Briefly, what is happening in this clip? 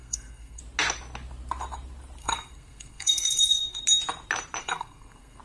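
Two small souvenir hand bells being handled and rung: a few light knocks and clinks.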